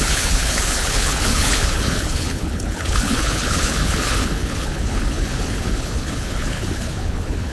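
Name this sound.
running water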